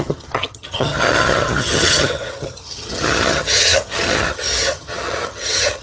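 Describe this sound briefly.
A woman's repeated sharp breaths in and out through the mouth, hissing and puffing to cool her mouth from very spicy kimchi, with a few light clicks of chopsticks and spoon early on.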